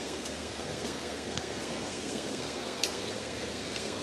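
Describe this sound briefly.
Low, steady background noise of an ice-rink arena hall.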